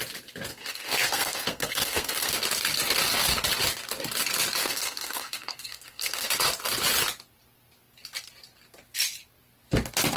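Clear plastic bag of model-kit parts crinkling as it is handled and cut open with a utility knife, a dense crackle lasting about seven seconds. A few sharp clicks follow near the end.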